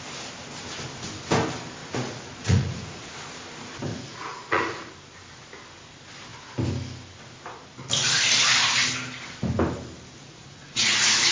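Water poured from a bucket splashing into a bathtub to rinse it, in two pours in the second half. A few dull knocks come before.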